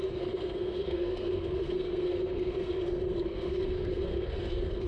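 Riding noise from a bicycle, picked up by a handlebar-mounted GoPro wrapped in a foam wind muffler. It holds a low wind and road rumble with a steady hum under it.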